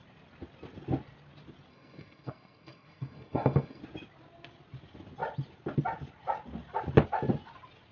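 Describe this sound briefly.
Momo filling of minced pork and chopped onion being mixed in a steel pot.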